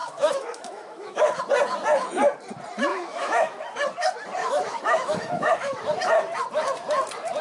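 Many dogs barking and yipping at once, short barks overlapping without pause.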